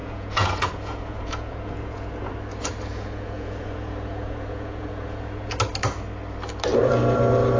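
Sharp clicks and knocks of a plastic block and a clamp being handled and set on a drill press table, over a steady low hum. The loudest click comes about half a second in, and a louder whir lasts about a second, starting near seven seconds.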